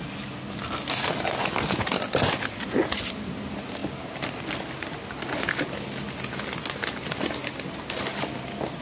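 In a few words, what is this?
plastic bag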